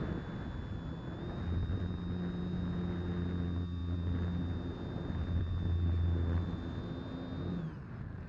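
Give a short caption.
Motor and propeller of a Hobbyking Hummer 3D foam profile RC plane, heard from a camera on the airframe, with wind rush.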